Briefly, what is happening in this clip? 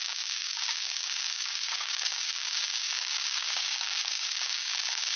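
Almaco jack fillets frying skin side down in olive oil and butter on a hot flat-top griddle: a steady sizzle with many small crackles and pops scattered through it.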